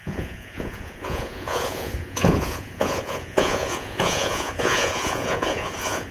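A spoon stirring and scraping a grainy mixture of sugar, cocoa, butter and milk around a nonstick saucepan, in uneven strokes with a couple of sharper knocks against the pan about two and three and a half seconds in.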